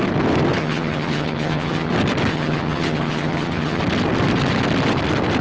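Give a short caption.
Steady, loud rush of wind buffeting the microphone, mixed with tyre and road noise from a vehicle moving at speed.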